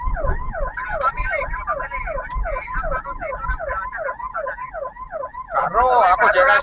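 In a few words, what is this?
ambulance siren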